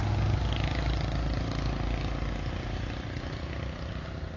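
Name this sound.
vehicle engine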